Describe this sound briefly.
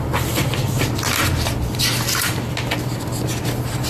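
Paper and vellum sticker sheets being handled and shuffled: a few short rustles and light paper slaps.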